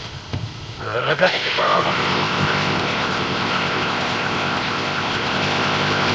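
Soyuz rocket engines running at liftoff: a steady, dense rush of noise that comes in about a second in and falls away about a second before the end.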